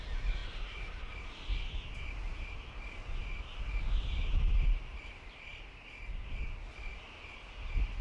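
Outdoor nature ambience: a high chirp repeating steadily about two to three times a second over a thin hiss of insects, with a short rising bird whistle at the start. A low rumble underneath swells to its loudest about four and a half seconds in.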